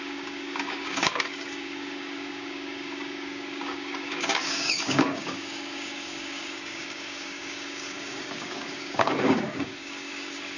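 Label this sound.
vending machine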